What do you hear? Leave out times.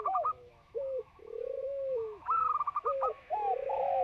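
Spotted dove, zebra dove and collared dove cooing together.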